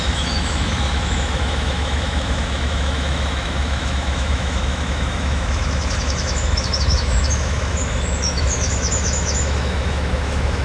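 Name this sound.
bird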